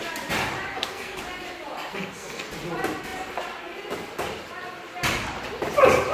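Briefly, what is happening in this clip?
Boxing gloves landing punches in sparring: repeated dull thuds of gloved blows, with voices talking and calling out throughout.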